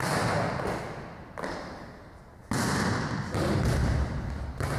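A series of heavy thuds, five or six of them, each ringing out in the echo of a large gymnasium, the loudest a little under three seconds in.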